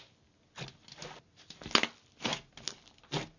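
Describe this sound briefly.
Icy-texture slime squeezed and pressed by hand, giving a string of sharp, irregular sizzles and bubble pops.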